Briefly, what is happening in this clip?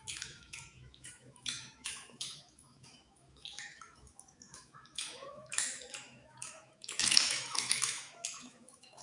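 Close-up eating sounds of snails cooked in coconut milk: wet slurps and sucking as the meat is drawn from the shells, mixed with small sharp clicks.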